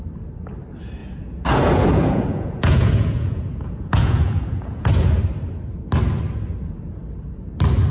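A basketball bouncing on a hardwood gym floor: six single, slow bounces about a second apart. Each hit echoes and dies away through the large hall, and the loudest comes about one and a half seconds in.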